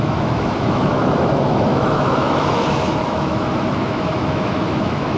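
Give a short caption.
Distant diesel freight locomotives with their train, a steady rumbling drone that swells and fades several times.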